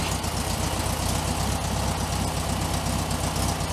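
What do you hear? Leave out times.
1964 Volkswagen Beetle's 1500cc air-cooled flat-four idling steadily, warmed up and off the choke, while its idle is being tuned at the carburetor.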